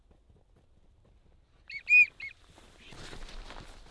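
A three-note wigeon whistle about two seconds in, a short note, a long note and a short note, as wigeon are called in to the decoys. After it a soft rustling noise builds up.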